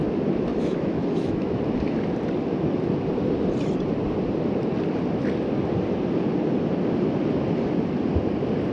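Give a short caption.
Fast-flowing river rushing past in a steady, unbroken wash of water noise.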